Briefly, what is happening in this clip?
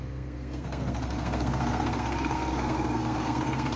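Chipping hammer rattling rapidly as it breaks hardened concrete out of a transit mixer drum, with a steady low hum underneath. The hammering stops briefly several times and starts again.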